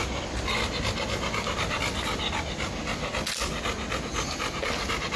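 Labrador retriever panting rapidly and rhythmically, mouth open. About three seconds in comes one brief, sharp noise, louder than the panting.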